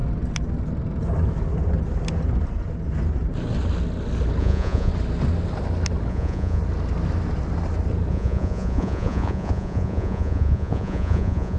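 Fishing boat's engine running with a steady low rumble, with wind on the microphone and the wash of water; a few faint sharp clicks sound now and then.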